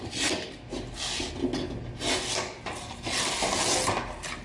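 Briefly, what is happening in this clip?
Painter's tape being peeled off a car's painted fender, with a stiff template sheet rustling and rubbing against the body panel. The sounds come as a run of short, irregular rips and scrapes.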